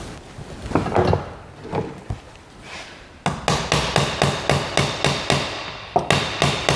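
Hammer blows on a steel driver, knocking a new pivot pin into a Ford 3000 tractor's hydraulic top lid: sharp, ringing metal-on-metal strikes about four a second, with a brief pause about two-thirds through. They are preceded by some clatter of parts being positioned.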